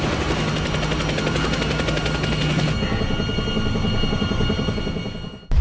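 Helicopter engine and rotor drone heard from inside the cockpit, steady, with a regular rotor chop. About five seconds in it cuts off abruptly and a sudden louder low rumble takes over.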